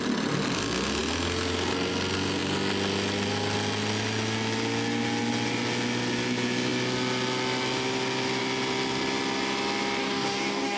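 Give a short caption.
1967 Evinrude Fisherman 6 hp two-stroke outboard motor running under way.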